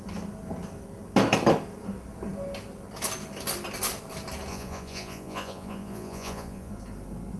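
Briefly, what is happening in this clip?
Light handling clatter of small hard objects.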